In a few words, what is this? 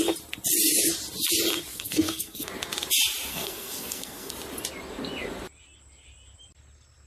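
grass rustling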